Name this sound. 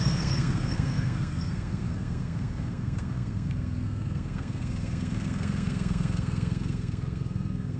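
vehicle engine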